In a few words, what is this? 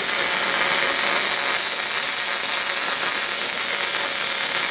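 welder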